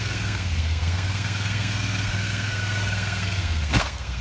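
TGB Blade 1000 ATV engine running low and steady as it creeps up onto a tilt-bed trailer. About four seconds in comes a single sharp metallic clunk as the trailer bed tips down level under the quad's weight.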